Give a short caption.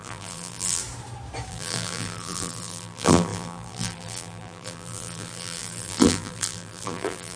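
Cardboard shipping box being opened and handled by hand: scattered scrapes, taps and rustles of cardboard.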